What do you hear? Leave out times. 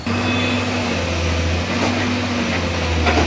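Demolition excavator's diesel engine running steadily, its pitch shifting as it works. Several loud bursts of crashing and scraping debris come and go.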